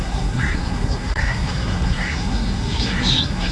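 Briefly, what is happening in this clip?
Birds calling in rapid trills.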